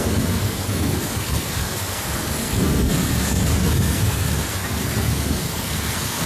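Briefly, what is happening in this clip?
Thunder rumbling over steady heavy rain.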